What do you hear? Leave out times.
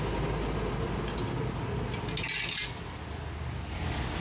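Stallions Siam 150 motorcycle's stock exhaust pipe and muffler handled on a workbench.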